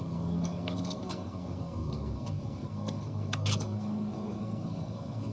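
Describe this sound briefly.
A man chewing a mouthful of food, with scattered clicks and scrapes of a plastic spoon against styrofoam food boxes, over a steady low hum.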